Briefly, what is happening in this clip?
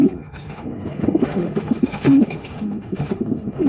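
Racing pigeons cooing in repeated low calls, with short lulls between bouts: the courtship cooing of a cock with a hen just put in with him for pairing.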